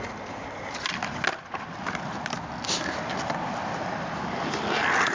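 Skateboard wheels rolling on concrete, with a string of sharp clacks from the board, the loudest about a second in. The rolling noise swells near the end.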